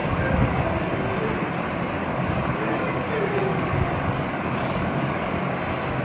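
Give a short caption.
Steady background noise with faint, distant voices.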